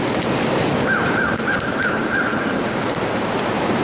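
Electrical tape being wrapped tightly around a bundle of power cables, giving light handling clicks over a steady outdoor background hiss. A faint thin whistle-like tone runs for about two seconds in the middle.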